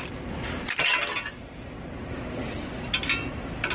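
Sharp metallic clinks of a screwdriver and steel clutch pedal bracket parts being handled, four short clinks with the loudest about half a second in, over a steady background noise.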